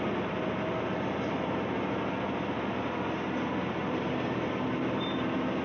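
Kanto Railway KiHa 2200 diesel railcar running, heard from inside the passenger cabin: a steady mix of engine and wheel-on-rail noise.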